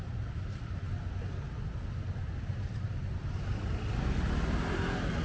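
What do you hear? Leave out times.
Road traffic: a steady rumble of passing cars, slowly growing louder.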